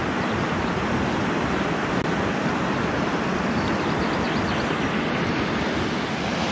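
Steady rushing of river water, an even noise with no pauses.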